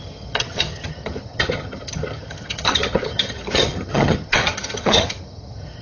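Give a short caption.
Wrench working the bolts on an ATV brake caliper.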